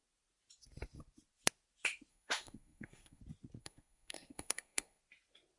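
Handling of a foam yoga mat against a wire pet pen: scattered sharp clicks with soft rustling in between.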